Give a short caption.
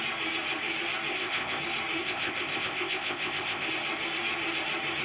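Starter motor cranking the carbureted engine of a 1981 Buick Regal over steadily without it firing. This is deliberate cranking after months of storage, to prime the oil pump and get oil to the bearings before a real start, so that it is not a dry start. The engine turns a little quicker as it loosens up.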